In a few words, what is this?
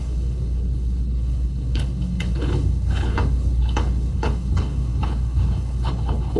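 screwdriver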